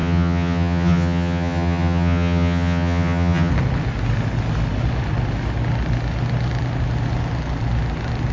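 A boat's engine running steadily while underway, a constant low drone with an even rushing noise of water and air over it.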